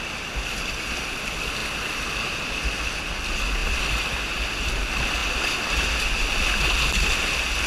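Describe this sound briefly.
Whitewater rapids rushing around a kayak.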